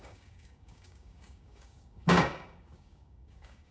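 A single loud thump about two seconds in, dying away within half a second, against faint handling noise.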